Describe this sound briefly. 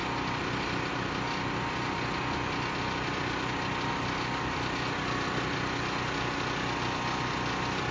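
A small engine running steadily at a constant speed.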